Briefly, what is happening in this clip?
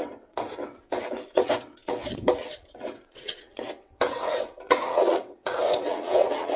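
Metal spatula scraping and stirring around a metal kadai, working coarsely ground chana dal into hot jaggery syrup.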